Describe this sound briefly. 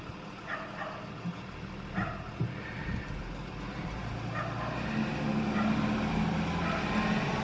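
School bus diesel engine running at the stop, a steady low rumble.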